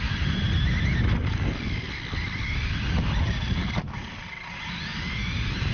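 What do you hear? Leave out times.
Onboard sound of a Team Associated 1/10-scale 4WD electric off-road buggy racing on dirt. The motor and drivetrain whine rises and falls in pitch with the throttle over a steady rumble of the tyres and chassis on the track, broken by a few very brief gaps.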